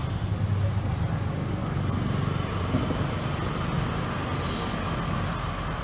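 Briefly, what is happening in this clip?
Steady road traffic noise with a low engine hum.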